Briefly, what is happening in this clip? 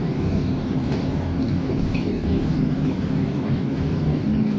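Scania K230UB city bus heard from inside the passenger cabin: its engine and drivetrain running steadily as it drives, with a faint whine that rises and falls in pitch a few times.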